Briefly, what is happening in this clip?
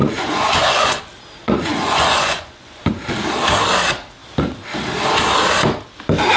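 Small hand plane cutting shavings from the edge of a Douglas fir table leg to round it over.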